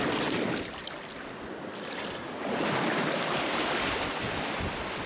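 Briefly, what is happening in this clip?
Shallow surf washing and water sloshing around a wading angler.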